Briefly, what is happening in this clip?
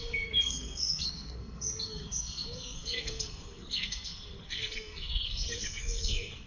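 Dawn chorus: many songbirds singing and calling at once, high chirps and trills overlapping throughout.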